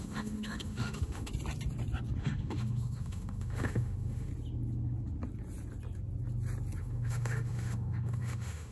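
Border terrier panting as it mouths, drags and noses into a cardboard box, the cardboard scraping and knocking, with a sharp knock about three and a half seconds in and another near the end.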